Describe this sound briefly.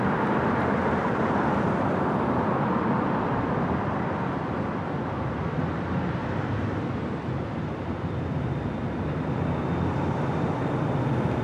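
Double-stack container freight cars rolling over a steel girder bridge.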